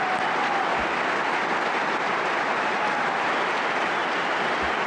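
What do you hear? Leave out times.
A large audience applauding steadily.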